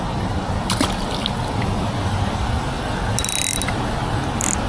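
Fishing reel on an ultralight spinning rod ratcheting in a quick run of clicks about three and a half seconds in, with a shorter burst about a second later. A single sharp tap comes about a second in.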